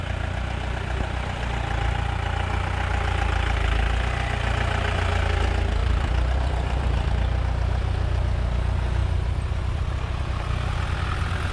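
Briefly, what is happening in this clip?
Mahindra off-road jeep engines running steadily as the vehicles crawl along a rough dirt track.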